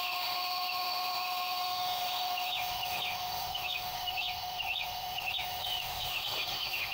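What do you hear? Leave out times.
Small birds chirping in quick repeated phrases over a faint steady hum.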